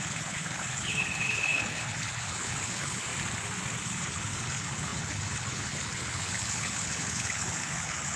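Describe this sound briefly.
Decorative fountain's water jets splashing steadily into its pool.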